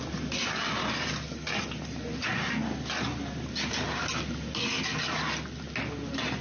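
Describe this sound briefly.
Curry simmering in a clay pot on a gas burner, broken by about eight irregular, short bursts of kitchen clatter as pieces are dropped into the pot by hand.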